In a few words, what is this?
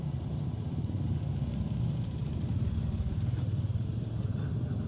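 excavator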